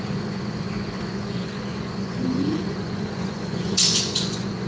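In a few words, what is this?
room tone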